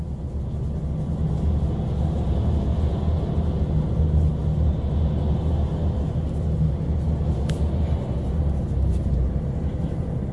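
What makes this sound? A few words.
vehicle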